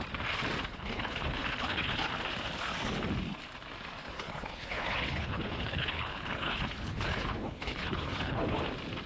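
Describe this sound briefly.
A mountain bike ridden fast down a rocky trail: tyres crunching over stones and the bike rattling, a continuous rough rush full of small knocks.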